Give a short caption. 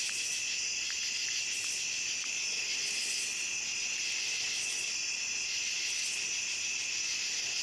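Night-time chorus of crickets and other insects: steady, overlapping high-pitched trilling.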